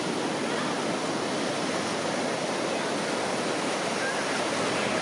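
Steady wash of ocean surf, an even rushing noise without rise or fall, with a few faint short chirps near the end.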